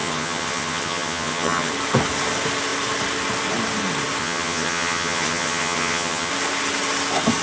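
Armadillo meat sizzling in a skillet on an induction cooktop over a steady fan hum, with two light clicks of metal tongs against the pan.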